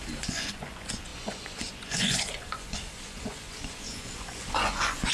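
American Staffordshire terriers play-fighting on a bed: quiet mouthing and scuffling noises, with a louder, noisy burst near the end.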